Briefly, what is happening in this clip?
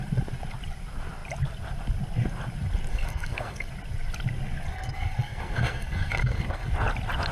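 Underwater sound heard through a camera's waterproof housing.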